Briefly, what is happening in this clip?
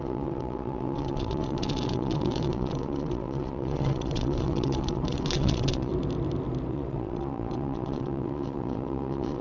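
Steady engine and tyre noise of a car driving on a wet road, heard from inside the cabin, with a few short sharp rattles or knocks.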